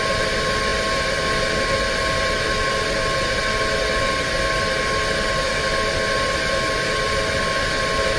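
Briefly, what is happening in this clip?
Steady underwater hiss and hum in an aquarium tank, with several constant humming tones, one of them pulsing, heard through a submerged camera.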